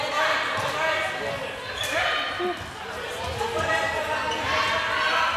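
Live floorball game play in a large sports hall: players' voices calling out over scattered knocks of sticks and ball, echoing in the hall.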